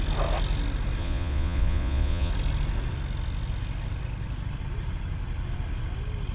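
John Deere four-wheel-drive tractor's diesel engine running steadily as it tows a tipper truck out of the sand. A child's falling cheer trails off at the very start.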